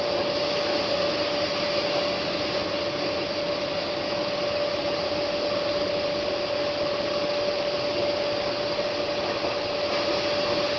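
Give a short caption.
Hotpoint front-loading washing machine running its first rinse, the drum turning the wet laundry: a steady rushing noise with a constant whine over it.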